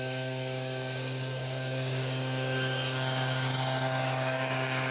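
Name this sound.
engine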